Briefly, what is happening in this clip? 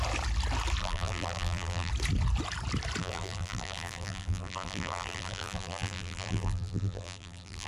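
Water sloshing and splashing in irregular strokes, as hands work in shallow muddy water.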